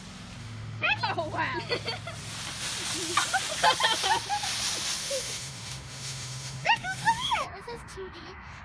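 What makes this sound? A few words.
dog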